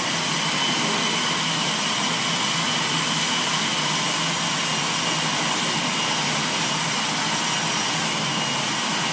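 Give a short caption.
Steady machine noise: an even rushing hiss with a thin high whine over it, unchanged in level.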